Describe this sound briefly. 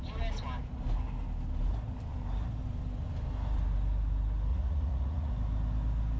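Semi-truck's diesel engine and road noise heard from inside the cab while driving.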